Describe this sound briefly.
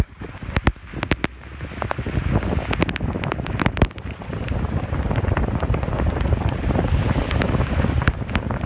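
Hail and rain pelting a car's roof and windows, heard from inside the moving car: a dense, irregular patter of sharp hits over a low rumble.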